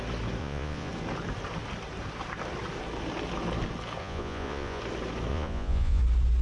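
Jeep Wrangler Rubicon on 35-inch tyres creeping through sticky trail mud: a steady rush of tyre and mud noise over the low hum of the engine. About five and a half seconds in, a much louder deep rumble takes over.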